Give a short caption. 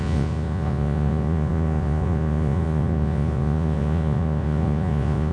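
Outboard motor of a small aluminum jon boat running steadily under way.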